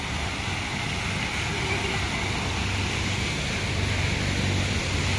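Steady hiss of water splashing in a running tiered fountain, with a fluctuating low rumble of wind on the microphone.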